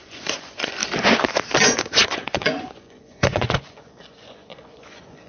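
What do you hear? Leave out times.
Handling noise from a phone or camera being carried and set down on a granite countertop: a string of knocks, clicks and rustles.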